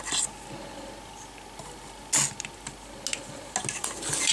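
Spring-loaded desoldering pump (solder sucker) firing with one sharp snap about two and a half seconds in, sucking molten solder out of a through-hole on a circuit board. Several lighter clicks and taps follow.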